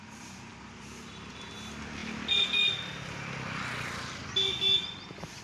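Vehicle horn giving two quick double toots, over the broad noise of traffic that swells as a vehicle passes.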